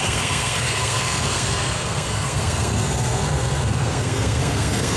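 Motorcade vehicles driving past one after another, an ambulance and police cars among them: a steady, loud rush of engines and tyres over a low rumble.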